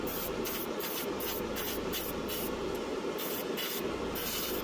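Airbrush hissing as it sprays paint onto a plastic model chassis, the trigger worked in quick bursts two or three times a second, over a steady low hum.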